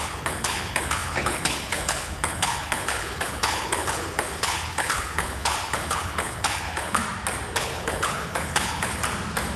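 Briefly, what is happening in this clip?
Table tennis rally.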